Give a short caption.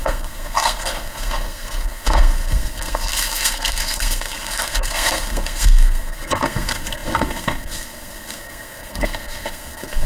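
A cardboard trading-card hobby box being opened and its foil card packs handled: rustling and crinkling of the pack wrappers, broken by a few sharp knocks.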